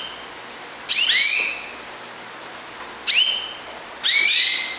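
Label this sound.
canary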